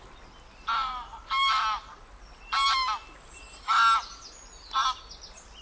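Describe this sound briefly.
Geese honking.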